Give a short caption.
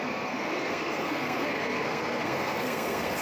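The Pune–Mumbai Intercity Express, a push-pull passenger train, running at speed through a station: a steady loud rush of coaches and wheels on the rails.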